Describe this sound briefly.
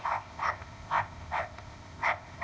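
Young bull elk sparring, their antlers clacking together in many short, irregular knocks.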